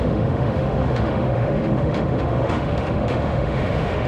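Train running along the track, heard from the driver's cab: a steady rumble and hum with irregular sharp clicks of the wheels over the rails.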